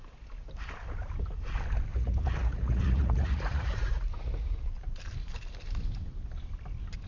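A baitcasting reel being cranked as a loud propeller topwater lure is retrieved across the water, its prop giving short scratchy splutters, over a low rumble of wind on the microphone.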